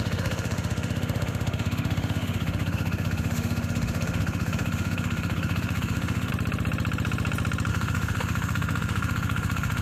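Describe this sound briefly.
Single-cylinder diesel engine of a two-wheel hand tractor running steadily under load as it plows wet paddy mud on iron cage wheels.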